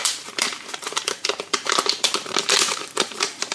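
Plastic bag crinkling and crackling in quick, irregular crackles, loudest about two and a half seconds in, as a small circuit board is worked out of it.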